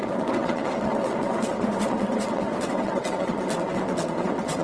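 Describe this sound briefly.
Aveling Barford DY road roller's diesel engine running steadily at a raised throttle while its air pump refills the starting-air receiver, with a regular ticking over the engine note for most of the time.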